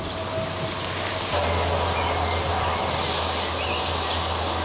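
Outdoor garden ambience: a steady background hiss with a few faint high chirps, and a low rumble on the microphone that comes in about one and a half seconds in.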